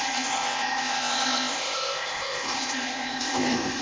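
Small USB-powered R2-D2 desktop vacuum's motor running with a steady, noisy whine. Some handling noise from the toy being moved joins it in the second half.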